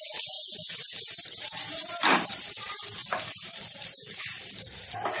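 Bread toast frying in butter in a pan, sizzling steadily, with one sharp knock about two seconds in. The sizzling drops away near the end.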